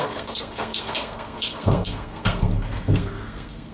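Water spraying from a handheld shower head onto a wet cat's fur as the soap suds are rinsed off, the spray splashing unevenly.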